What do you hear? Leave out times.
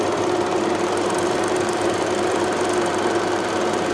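Steady mechanical hum made of several constant tones, unchanging in pitch and level.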